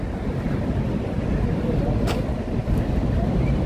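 Steady low rumble of outdoor background noise while walking along a promenade, with one short click a little past two seconds in.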